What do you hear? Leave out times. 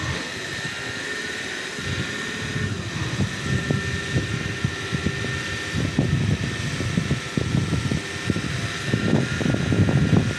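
Mobile crane's engine and hydraulics running while a house section hangs from it.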